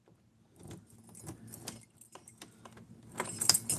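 Phone-handling noise: irregular light clicks and rattles that start about a second in and grow louder near the end.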